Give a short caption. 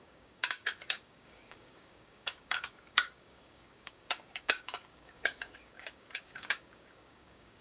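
Small ratcheting wrench clicking in short bursts of a few clicks at a time, with pauses between, as a threaded fitting is tightened into the flow meter block.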